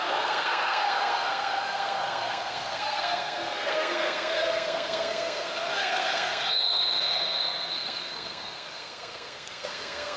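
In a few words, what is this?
whistle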